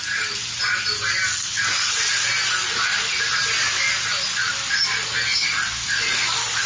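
Water spinach sizzling and crackling in hot oil in a wok as handfuls of fresh leaves are dropped in and stir-fried.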